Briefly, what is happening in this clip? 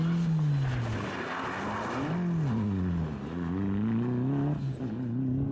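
Rally car engines driven hard, the revs climbing and dropping again and again through gear changes and lifts off the throttle, with tyre noise on the road surface.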